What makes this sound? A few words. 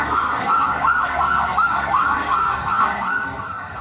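siren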